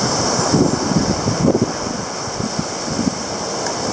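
Wind buffeting the microphone in irregular gusts, over a steady hiss of surf on the beach.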